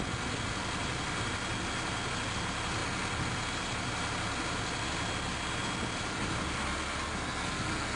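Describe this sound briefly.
Miniature railway locomotive's diesel engine running steadily as the train travels along the track.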